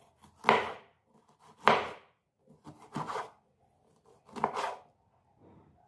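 A large kitchen knife slices a peeled lemon into rounds. Each cut ends in a sharp knock of the blade on a bamboo cutting board, about five cuts roughly a second apart, some louder than others.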